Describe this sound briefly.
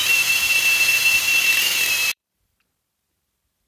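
Cordless drill running under load as its bit bores out a rounded screw in an angle grinder's gear housing.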